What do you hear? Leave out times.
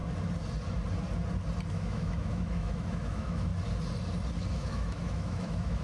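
Battered cempedak deep-frying in a wok of hot oil, sizzling, over a loud steady low hum.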